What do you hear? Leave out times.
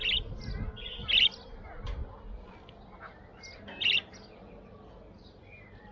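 Budgerigar chirping: many short high chirps at irregular intervals, a number of them much louder than the rest.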